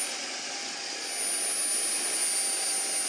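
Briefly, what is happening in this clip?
Radio-controlled jet model's small turbine engine running with a steady high whine.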